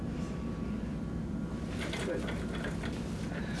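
Steady low room hum, with faint rustling and a short murmured sound from about halfway through.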